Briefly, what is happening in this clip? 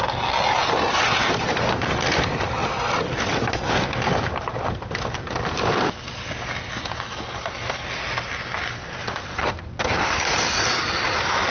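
Scissors snipping through a sheet of Tyvek DrainWrap housewrap, the sheet rustling and crinkling as it is cut and handled, with a few sharper snaps.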